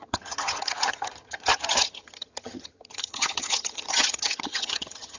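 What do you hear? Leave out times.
Hands tearing open the foil wrapper of an Upper Deck Stature hockey card pack, with crinkling plastic.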